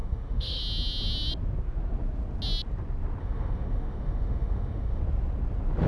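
Syride Sys'Nav V3 variometer beeping: a high tone held about a second, then a short beep about two seconds later, the sound a variometer makes when the glider is climbing in rising air. Steady wind noise on the microphone runs underneath and grows louder near the end.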